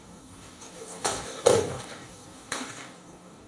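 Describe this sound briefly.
A spatula knocking and scraping against a nonstick frying pan as a dosa is loosened and flipped: about eight short, sharp clatters at uneven intervals.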